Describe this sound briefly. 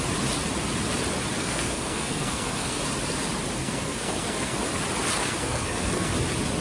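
Small surf breaking and washing up a sandy beach in a steady rush, with wind on the microphone.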